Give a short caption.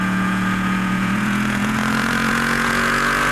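Yamaha YZF-R1 crossplane inline-four engine under hard acceleration, heard from on board.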